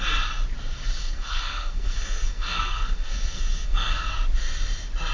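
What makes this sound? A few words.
breathing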